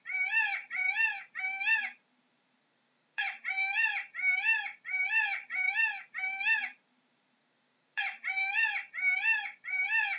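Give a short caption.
Peacock calling in bouts.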